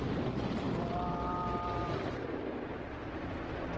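Automatic car-wash machine working over the car, heard from inside the cabin: rotating cloth brushes and water spray against the windshield and body, a loud steady wash of noise.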